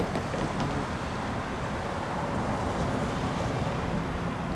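Road traffic: a minivan driving past, over a steady low engine rumble.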